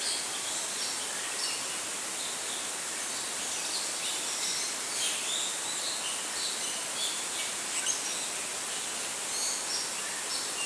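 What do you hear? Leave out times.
Small birds chirping in many short, high notes, scattered throughout, over a steady hiss.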